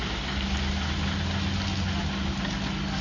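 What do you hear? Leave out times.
Truck engine running steadily at idle.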